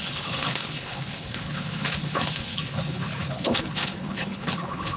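Breaded bread rolls deep-frying in oil in a wok, a steady sizzle. About three and a half seconds in the sizzle stops, and there is a sharp knock followed by a few light clicks.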